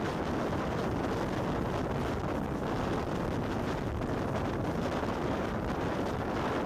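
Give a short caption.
Wind buffeting the microphone over the steady running noise of a train hauled by Great Northern Railway V class 4-4-0 compound No.85 Merlin at speed, heard from an open window of the carriage behind the tender.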